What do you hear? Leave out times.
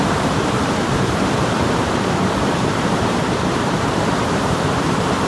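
Steady rushing of water in a rocky stream, an even, unbroken noise.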